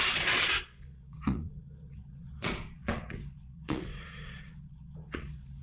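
A tarot deck being shuffled by hand, a rattling rustle of cards lasting about a second, followed by several separate sharp taps and one short slide as the cards are handled and set down on a wooden tabletop.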